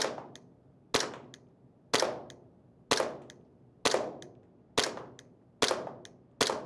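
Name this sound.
airsoft pistol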